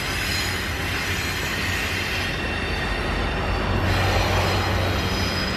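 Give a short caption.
CSX freight train rolling past on a curve, its steel wheel flanges rubbing against the rail and squealing in several high tones that come and go over a steady low rumble of the cars.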